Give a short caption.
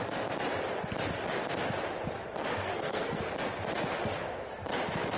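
Fireworks firing in quick succession from consumer firework cakes.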